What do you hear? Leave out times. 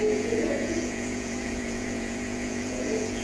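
Steady electrical hum made of several even tones.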